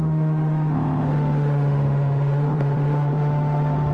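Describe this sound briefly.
BMW GS motorcycle engine running at road speed, a steady engine note with rushing wind and road noise.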